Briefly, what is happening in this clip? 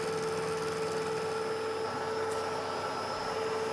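Vertical milling machine running steadily with an end mill in the spindle, machining weld buildup on a connecting rod.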